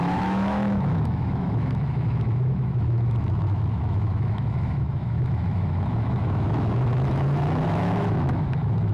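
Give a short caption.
Several demolition-derby cars' engines running hard together.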